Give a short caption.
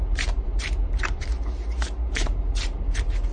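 A tarot deck being shuffled by hand.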